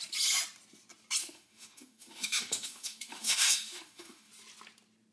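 Styrofoam packing scraping and rubbing against a glass mixer bowl, with packing paper rustling as it is pulled out, in several short noisy bursts.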